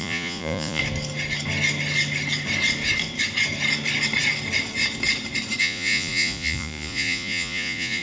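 Metal spoon stirring a wet spice paste in a ceramic bowl, with rapid, continuous scraping and clinking against the bowl.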